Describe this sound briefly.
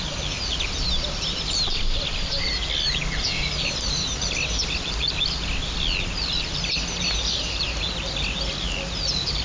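Wild birds singing and chirping in a busy chorus of short calls, over a steady low background rumble.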